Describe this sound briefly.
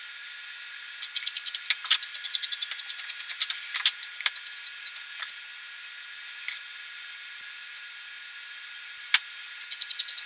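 Scissors cutting through shirt fabric in several runs of quick snips, each run ending in a sharper snap, with quiet pauses between runs while the fabric is handled.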